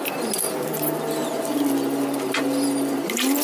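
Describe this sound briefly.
Raw milkfish being cleaned by hand on a wooden board: quiet, scattered wet clicks and squelches.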